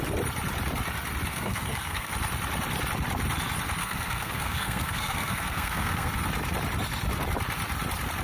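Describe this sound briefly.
Single-cylinder diesel engine of a homemade rice harvester built from a two-wheel hand tiller, running steadily as the machine works its way through the rice crop.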